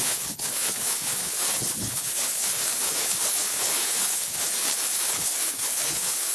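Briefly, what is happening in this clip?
Dry, ripe wheat stalks rustling and crackling as a person pushes through them on foot, with soft irregular footfalls underneath.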